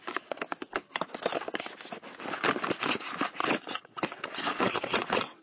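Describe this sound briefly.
Makeup items being rummaged through in a cosmetics case.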